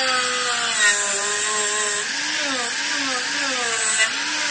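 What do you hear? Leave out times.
Electric angle grinder with a wire wheel brushing the aluminium hull of a tinny, buffing the metal bare around a hairline crack to prep it for welding. The motor's whine wavers up and down over a steady hiss of wire on metal.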